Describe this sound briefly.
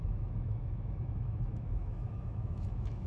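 Road and engine noise inside a moving car's cabin.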